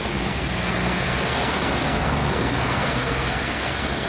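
Steady city street traffic noise with the low, even hum of a nearby vehicle engine running.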